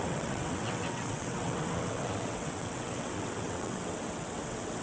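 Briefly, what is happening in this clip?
Jet engines of a departing Airbus A330-300 airliner at take-off power.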